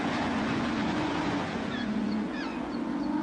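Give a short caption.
African penguins braying.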